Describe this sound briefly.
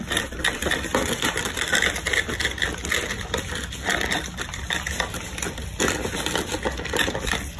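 Several Jindo puppies eating dry kibble from plastic bowls at once: a dense, irregular crackle of many small crunches and clicks.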